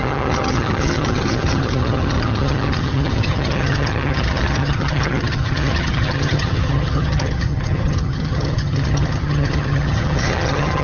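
Steady rushing noise with dense rattling and clattering, the kind an action camera's microphone picks up from wind and vibration on a fast run; one louder knock near the end.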